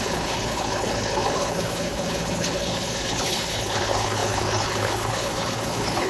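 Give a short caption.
An Eicher 485 tractor's diesel engine and a JCB backhoe loader's diesel running together as the tractor hauls away a soil-loaded trolley.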